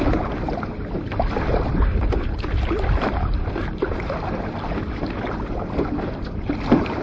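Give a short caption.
Water splashing and slapping against a small board moving over the sea, in short irregular splashes, with wind on the microphone.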